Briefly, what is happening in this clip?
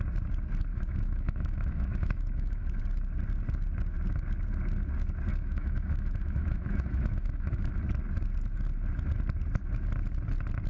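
Polaris 900 side-by-side driving steadily along a bumpy dirt road: a constant engine drone mixed with wind noise on the hood-mounted microphone, and many small ticks and knocks throughout.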